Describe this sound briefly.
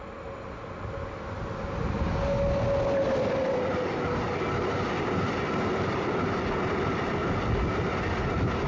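An electric freight locomotive approaches and passes.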